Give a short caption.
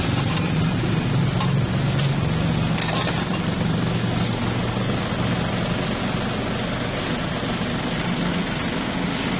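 Rear-loading garbage truck's engine running steadily at idle, a low even hum.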